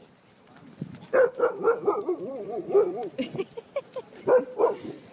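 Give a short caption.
Dogs barking and vocalising while they play.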